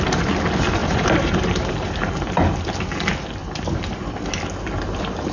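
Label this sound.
cooking food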